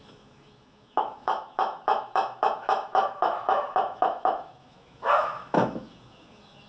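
A piston being tapped down into an air-cooled VW cylinder barrel through a ring compressor: about a dozen light, even taps, about four a second, each with a short metallic ring. A rustle and a dull thud follow near the end.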